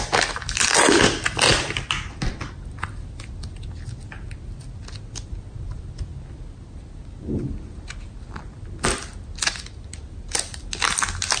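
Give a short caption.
Scissors snipping the tips off plastic piping bags and the crinkling bags squeezed empty of slime, heard as three bursts of sharp crackling and clicking with quiet pauses between.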